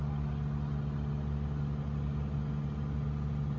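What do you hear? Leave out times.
Engine of a motorized log raft running steadily under way, a constant low drone at an even pitch.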